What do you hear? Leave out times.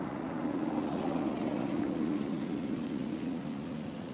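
A Corgi–Shiba Inu mix dog tearing and chewing grass, heard as scattered crisp clicks and crunches.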